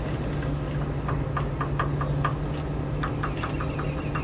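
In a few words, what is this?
hand tools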